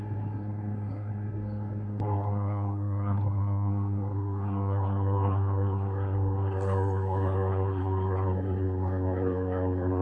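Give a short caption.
An engine running steadily with an even, pitched hum.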